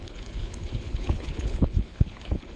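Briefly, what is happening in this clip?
Mountain bike ridden fast downhill on a dirt and gravel trail: heavy wind noise on the microphone over tyre rumble, with the bike rattling and clattering over bumps.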